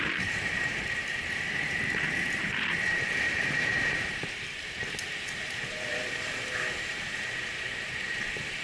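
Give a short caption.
Bicycle rolling along a paved trail at about 22 km/h: steady tyre and air noise with several short, loud rattles, and a steady high-pitched insect drone that comes and goes in strength.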